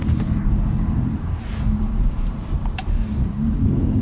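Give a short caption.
2011 Honda Accord's 3.5-litre J35 V6 running with its resonator and muffler deleted, heard from inside the cabin. The exhaust note rises and falls as the car accelerates.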